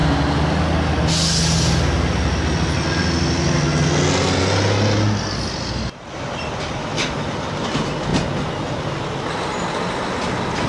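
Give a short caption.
Big diesel trucks, including Peterbilt semis, drive past one after another with their engines pulling and stepping up in pitch as they shift gears.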